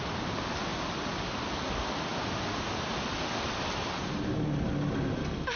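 Surf breaking on a beach, a steady wash of noise, with wind on the microphone. Near the end a sudden, loud burst of high, sliding voice-like sounds cuts in.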